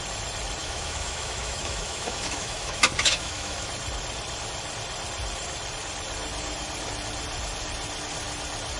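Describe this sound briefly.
2003 Toyota Camry engine idling steadily, warming up after a coolant refill so the thermostat opens.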